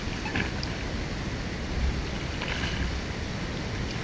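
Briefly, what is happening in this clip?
Steady rush of river water heard from a kayak on the water.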